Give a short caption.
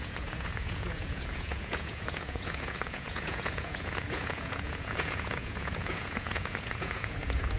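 Rain falling on a pond's surface: a steady patter of many small drop ticks on the water.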